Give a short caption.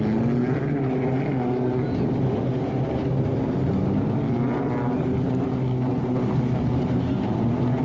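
Racing jet-ski engines running at high revs, their whine rising and falling in pitch as the craft pass and turn.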